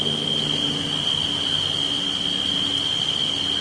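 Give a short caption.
Night insect chorus of crickets, trilling in one steady, unbroken high tone.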